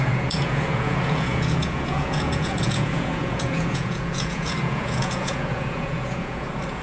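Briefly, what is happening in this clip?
Light clicks and scrapes of a tester screwdriver working against an LED bulb's housing as an LED chip is seated inside.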